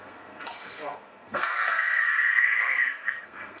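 A man's loud, strained cry, held about a second and a half, starting about one and a half seconds in, with a shorter vocal sound just before it: a pained reaction to the burn of a raw Carolina Reaper chilli.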